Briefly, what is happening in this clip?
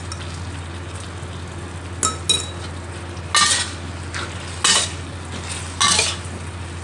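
Metal spatula scraping and knocking against a steel wok during stir-frying, with a faint sizzle and a steady low hum underneath.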